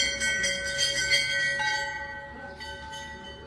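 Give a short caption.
Hindu temple bells rung by hand.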